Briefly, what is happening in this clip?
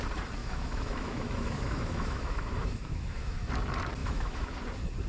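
Mountain bike riding a dirt trail.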